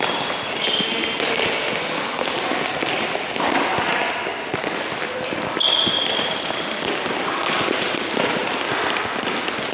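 Several soccer balls being dribbled on an indoor court floor: scattered irregular taps and thuds of feet on balls and balls on the floor, with a few short high squeaks of shoes on the floor near the start and again about five and a half seconds in.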